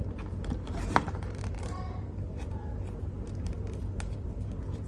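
Light clicks and rustles of small plastic pieces being handled as tiny sunglasses are fitted onto a plastic L.O.L. Surprise doll, with one sharper click about a second in. A low steady hum underneath.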